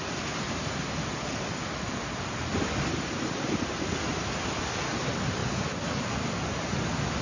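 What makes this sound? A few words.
ocean surf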